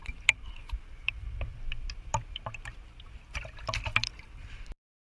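Pool water splashing and sloshing against a camera held at the waterline, with many sharp knocks and drips over a low rumble. The sound cuts off suddenly about four and a half seconds in.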